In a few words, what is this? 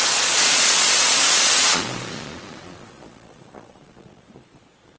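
rotary cannon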